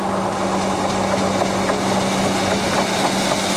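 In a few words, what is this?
passenger train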